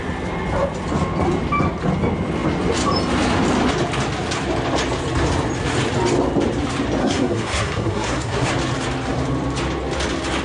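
Running noise of the Nankai Rapi:t limited express (50000 series electric train) at speed, heard from inside the train: a loud, steady rumble with many short clicks and rattles.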